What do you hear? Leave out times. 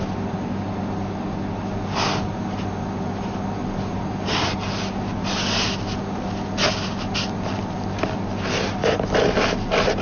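Steady low electrical hum of a small room, with scattered soft clicks, taps and rustles from handling close to the microphone.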